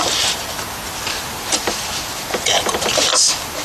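Scattered clicks and short scrapes of the battery hold-down bracket and its bolt being fumbled into place by hand beside a car battery. The loudest is a brief scrape just over three seconds in.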